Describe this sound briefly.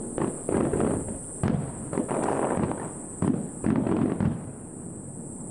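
Aerial fireworks shells bursting in a rapid string of bangs and crackles.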